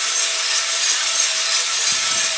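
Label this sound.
coffee roaster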